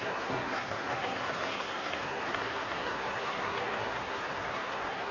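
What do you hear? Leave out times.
Model train running along the layout track, a steady rolling whir.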